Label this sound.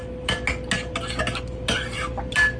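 spoon and bowl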